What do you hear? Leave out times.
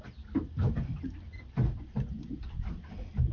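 Noise on a small boat on the water: irregular low rumbling with soft knocks and scattered clicks.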